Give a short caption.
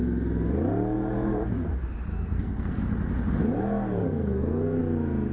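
Yamaha R1M's crossplane inline-four engine running at low revs in slow traffic.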